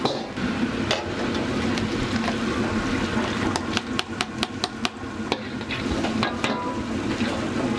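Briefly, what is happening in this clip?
Wok cooking: a metal ladle scraping, stirring and clanking against a wok while food fries.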